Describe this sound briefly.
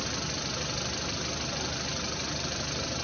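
An engine idling steadily, a constant low hum with hiss over it.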